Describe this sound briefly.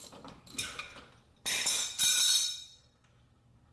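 Hand socket ratchet clicking in a long steady run as a freshly loosened bolt is spun out of the driveshaft's front flex-disc (guibo) joint.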